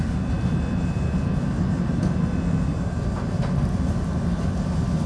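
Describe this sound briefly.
Bakery kitchen sound: a steady machine hum with scattered knocks and clatter of pans and utensils.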